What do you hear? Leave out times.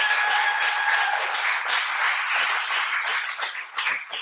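Audience applauding and cheering.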